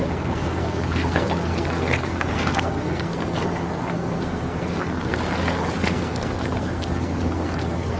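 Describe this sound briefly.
A boat motor hums steadily at idle, with water lapping and trickling around the hull.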